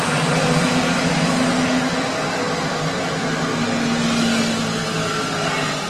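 Steady background mechanical noise: a hiss with a low hum whose pitch shifts a little, easing off slightly near the end.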